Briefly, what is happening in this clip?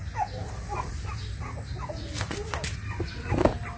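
Scattered short, faint animal calls: little squeaks and chirps at irregular intervals, with a few sharp clicks.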